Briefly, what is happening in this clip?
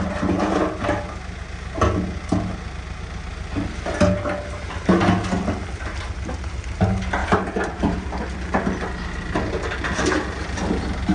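Heavy earthmoving machinery: a large diesel engine runs steadily under a low drone.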